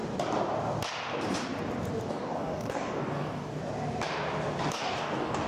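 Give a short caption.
Baseball bat hitting pitched balls in an indoor batting cage.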